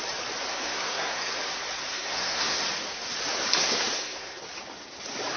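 Small waves washing against the shore, swelling and easing a few times.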